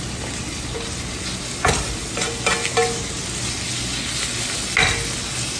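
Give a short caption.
Beef strips sizzling in hot oil in a nonstick wok while a wooden spatula stirs them, with a few sharp knocks of the spatula.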